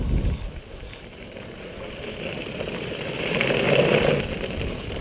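Mountain board's big pneumatic tyres rolling and skidding over gravel, with a long stick dragged scraping along the ground. The gravel crunch swells from about two and a half seconds in and is loudest around four seconds.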